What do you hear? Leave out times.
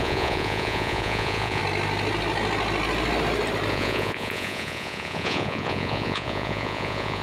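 Manitou backhoe loader's diesel engine working as the front bucket pushes earth and gravel, its revs stepping up and down.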